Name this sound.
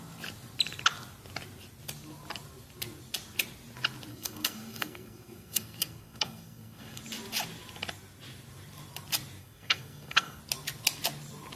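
monkey grooming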